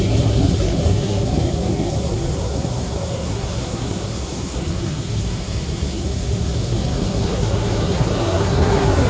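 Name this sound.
ocean waves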